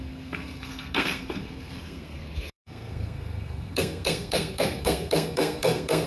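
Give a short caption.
A hammer driving small nails into a wooden frame.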